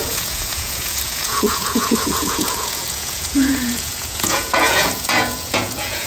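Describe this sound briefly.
Food sizzling on a Blackstone steel griddle top while a metal spatula scrapes and knocks against it, lifting chicken breasts and scraping up vegetables.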